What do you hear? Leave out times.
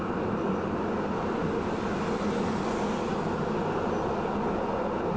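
Tram rolling along its tracks: a steady rumble of wheels on rail, with a few sharp clicks.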